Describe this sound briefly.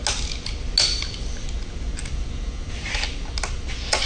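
Ratchet wrench on a long extension clicking as it loosens a jet ski engine's cylinder head bolts. The clicks come in irregular runs.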